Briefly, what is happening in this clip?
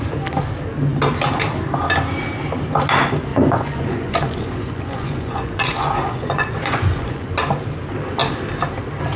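Metal spoon stirring chopped raw mango, garlic cloves and pickle spice mix in a glass bowl: irregular clinks of the spoon against the glass over a soft scraping of the mixture.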